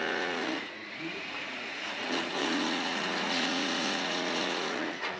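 Cordless drill motor whining at a steady pitch, running in two bursts: it stops about a second in and starts again about two and a half seconds in for another two and a half seconds, as it drives fasteners into the aluminium bottom track of a lanai enclosure.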